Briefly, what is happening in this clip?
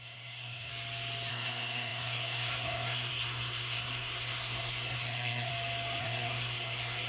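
Table saw blade shaving a square wooden stick round into a dowel inside a box jig.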